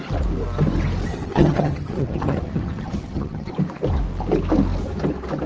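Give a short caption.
Wind buffeting the microphone and water slapping against a small aluminium bass boat's hull, with scattered short knocks from tackle and the rod being handled on the deck.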